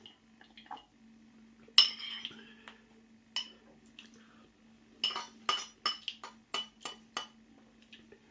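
A ceramic bowl set down with one clink, then a metal spoon clinking against it about eight times in quick succession, roughly three a second, as the last of the noodles and broth are scooped out.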